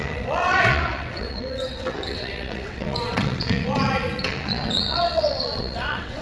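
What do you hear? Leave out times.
A basketball being dribbled on a hardwood gym court, its bounces echoing in the large hall, amid the voices of players, coaches and spectators.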